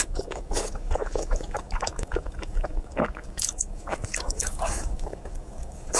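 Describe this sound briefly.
Close-miked eating: biting into and chewing a soft, sauce-glazed large intestine stuffed with lamb brain.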